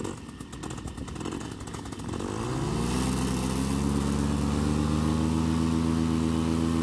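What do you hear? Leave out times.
Tandem paramotor trike's engine and propeller running at low power.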